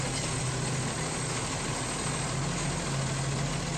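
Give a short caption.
Garbage truck's diesel engine idling steadily while it empties a cart with its lifting arm, with a few brief sharp sounds like air-brake hisses or clanks.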